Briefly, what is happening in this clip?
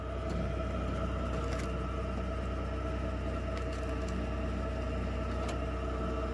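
Firewood processor running with a steady mechanical drone as its ram feeds a log.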